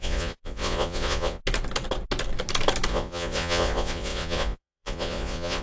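Computer keyboard typing, a rapid run of keystrokes with a few short pauses where the sound drops out entirely.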